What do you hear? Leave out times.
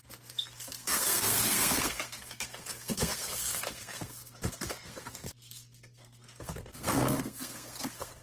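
Cardboard shipping box being opened by hand: packing tape peeled off the lid and the cardboard flaps scraping and flexing, with scattered clicks and two louder tearing rasps.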